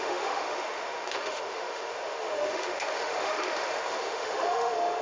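A few faint clicks of metal parts being handled while the upper blade guide of a 14-inch bandsaw is adjusted by hand, over a steady low hiss.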